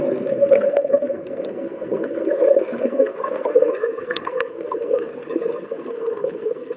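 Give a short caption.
Muffled underwater water noise picked up through a waterproof camera housing while snorkellers swim around it: a hollow, steady rush with sharp knocks now and then.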